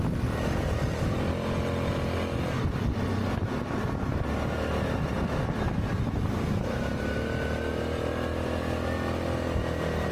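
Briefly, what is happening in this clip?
ATV engine running under way, its pitch rising and falling several times with the throttle, over a steady rush of wind and trail noise.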